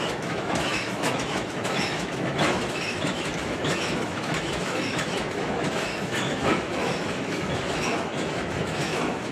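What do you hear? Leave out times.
Several antique stationary gas engines running together, a steady mechanical clatter of valve gear, rods and flywheels with a regular ticking through it.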